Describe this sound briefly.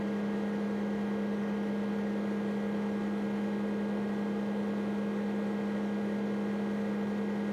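Hitachi ZX210 excavator's diesel engine and hydraulics running at a steady, unchanging drone with one strong low tone.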